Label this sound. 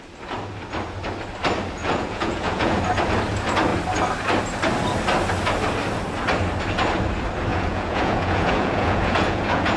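steam train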